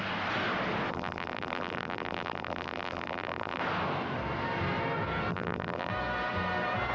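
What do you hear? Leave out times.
Hawker Siddeley Harrier's Rolls-Royce Pegasus jet engine, a loud, steady jet roar.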